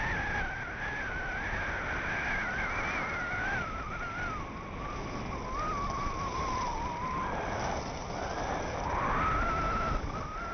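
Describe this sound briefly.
Wind rushing over the microphone during a downhill run on a groomed piste, with the hiss and scrape of sliding over the hard-packed snow. A thin wavering whistle drifts slowly in pitch on and off throughout.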